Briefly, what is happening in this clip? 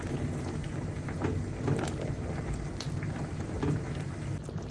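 Pot of green bean soup simmering, a steady bubbling hiss with small clicks of a metal spoon against the pot as it is stirred.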